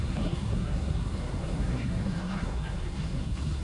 otterlo, houtkampweg, kröller-müller museum, in the park
international soundmap : social ambiences/ listen to the people in & outdoor topographic field recordings